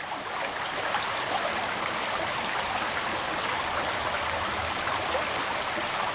種瓜坑溪, 成功里 Puli Township - Stream sound
Stream
Zoom H2n MS+XY